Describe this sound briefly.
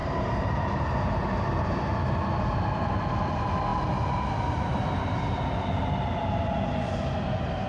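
Sydney Metro Alstom Metropolis train pulling into an underground platform and braking, its traction motors whining in several tones that fall steadily in pitch as it slows, over a steady low rumble.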